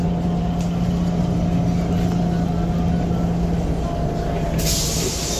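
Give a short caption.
City bus heard from inside: a steady running drone with a low held hum.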